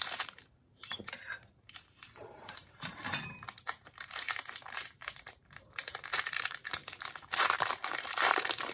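Crinkling and tearing of a ration chocolate bar's camouflage-printed wrapper as it is torn open and unwrapped by hand, irregular crackles throughout and loudest near the end.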